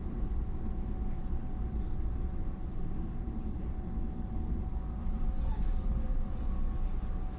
Zhudong Township, Hsinchu County - Regional rail
from Liujia Station to Zhuzhong Station, Train message broadcast